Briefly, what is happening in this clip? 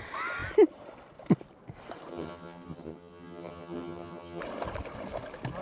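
Legs wading through a shallow river, water splashing and sloshing in uneven bursts with each step as the trekking poles plunge in.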